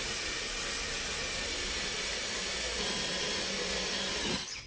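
SfunPro 16V cordless drill running steadily with an 8 mm masonry bit grinding into concrete in plain drill mode, with no hammer action. It stops near the end with a brief louder knock.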